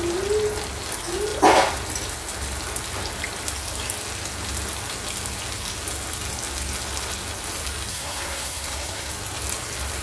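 Unniyappam deep-frying in hot oil in an appam pan: a steady sizzle with fine crackling. There is a brief louder sound about one and a half seconds in.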